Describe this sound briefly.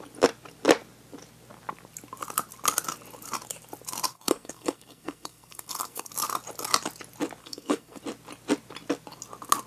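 Crunching and chewing of crisp-battered fried chicken drumettes close to the microphone, with many irregular crunches from bites of the coating.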